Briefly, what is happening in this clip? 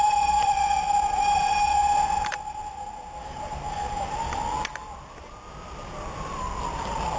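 A siren wailing, slowly rising and falling in pitch.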